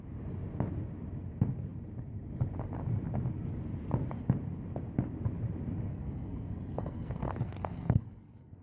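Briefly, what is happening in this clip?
Fireworks display: aerial shells bursting in quick succession, sharp bangs over a continuous rumble.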